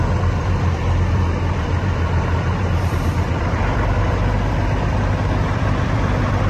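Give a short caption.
Kenworth T800 feed truck's diesel engine running steadily as the truck moves at low speed, with a strong low hum.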